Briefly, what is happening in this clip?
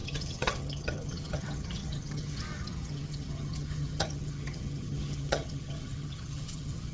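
Vegetable slices sizzling steadily in hot oil in a pan over a wood fire, stirred with a metal spoon. A few sharp clicks stand out, as the spoon knocks the pan.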